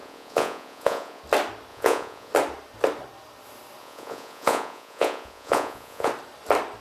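Unitree G1 humanoid robot's feet stomping on the floor as it walks, about two footfalls a second, with a pause of about a second and a half midway before the steps resume.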